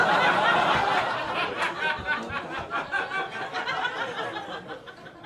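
Audience laughing after a joke, a burst of laughter right at the start that fades away over several seconds.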